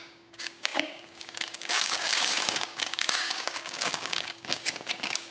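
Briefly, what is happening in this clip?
Hockey trading cards handled and flipped one by one, with light clicks and scrapes throughout.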